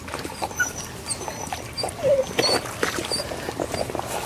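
A puppy swimming through pond water with a retrieving bumper in its mouth, with irregular small splashes from its paddling. A short whine from a puppy comes about two seconds in, among faint high chirps.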